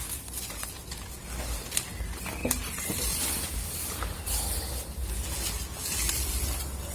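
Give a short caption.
Newspaper rustling and crinkling as a long folded strip is handled and gathered up, with many short crackles of paper throughout.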